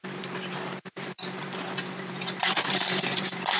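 Crinkling and rustling of a foil trading-card pack being handled and opened by hand, starting about two and a half seconds in and getting louder, over a faint steady low hum.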